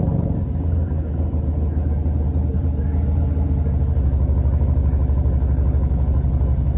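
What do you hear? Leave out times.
Cammed Chevrolet Impala SS's 5.3-litre LS4 V8 idling through its newly done exhaust, heard at the tailpipes: a loud, deep, steady idle with a fast, even pulse.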